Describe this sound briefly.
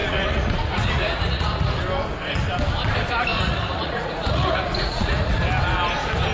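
Several basketballs bouncing on a hardwood gym floor, in many overlapping thuds, over the steady chatter of a crowd echoing in a large gym.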